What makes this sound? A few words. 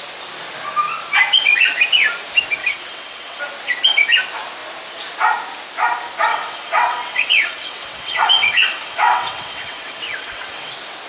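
bulbul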